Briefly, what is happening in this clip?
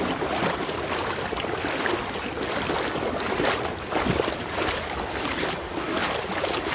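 Water splashing and rushing: many small splashes over a steady wash of moving water.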